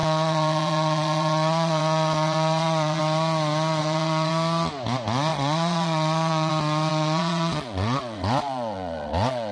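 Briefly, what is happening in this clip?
Chainsaw sawing through a felled log to cut firewood lengths, held at a steady high pitch at full throttle under load. A few times the revs fall away and climb back up between cuts.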